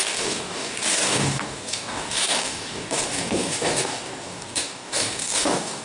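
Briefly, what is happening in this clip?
Pieces of dry tree bark rustling and knocking together as they are handled in a plastic-lined basket, with a crinkle of plastic: a string of short scrapes and knocks.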